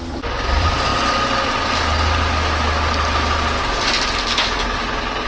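A truck's engine running steadily: a low rumble with a thin steady whine above it. The sound changes abruptly just under half a second in.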